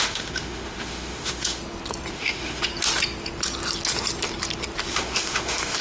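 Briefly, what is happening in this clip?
Close-up biting, crunching and chewing of thin-battered fried chicken: scattered sharp crackles.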